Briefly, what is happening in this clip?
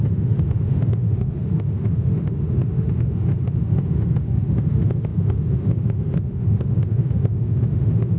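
Cabin noise of a Boeing 777-300ER climbing out after takeoff: a loud, steady low rumble from its GE90-115B engines at climb thrust and the rushing airflow.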